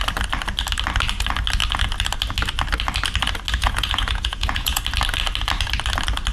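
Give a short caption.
Steady fast typing on a custom mechanical keyboard, a TGR Jane V2 with an aluminium case and full aluminium plate, lubed linear "Minks" switches (Gateron Giant stem, Milky top, Ink bottom) and Cherry G81-3077 keycaps.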